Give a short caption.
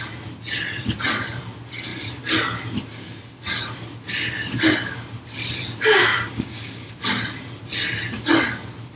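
A woman breathing hard from exertion during a high-intensity dumbbell workout.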